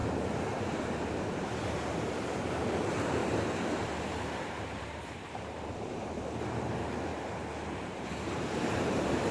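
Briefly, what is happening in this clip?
Small surf breaking and washing up a gravelly beach: a steady hiss that swells and fades as each wave comes in.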